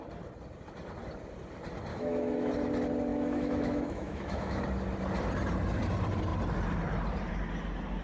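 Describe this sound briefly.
GO Transit commuter train's diesel locomotive sounding its horn in the grade-crossing pattern, long, long, short, long, the standard warning for a level crossing ahead. The train's low rumble builds after the last blast as it draws near.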